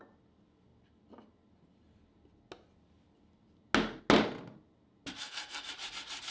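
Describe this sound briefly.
Hands working a small wooden block against a walnut case rim and rubbing across a wooden workbench.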